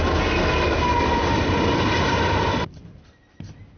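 Train running on the rails: a loud, heavy low rumble with several steady high tones over it. It cuts off suddenly a little under three seconds in, leaving quiet with a faint knock.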